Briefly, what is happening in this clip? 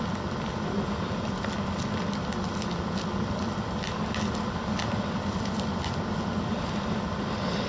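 Freshly made, sticky shaving-foam fluffy slime being stretched and pulled apart by hand, giving sparse faint crackles and pops over a steady low hiss.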